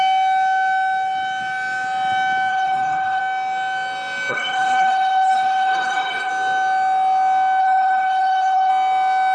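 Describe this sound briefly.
Federal Signal 2001-130 rotating outdoor warning siren sounding a steady, unchanging tone, the Alert signal.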